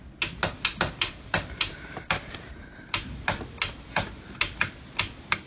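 A light switch flicked on and off over and over, flickering the room lights: a quick series of sharp clicks, about three a second, with a short gap near the middle.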